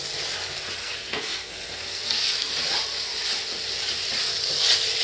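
Chilli paneer in a thick masala sauce frying in a non-stick pan, sizzling steadily, with a wooden spatula stirring and scraping through it and a few light clicks against the pan.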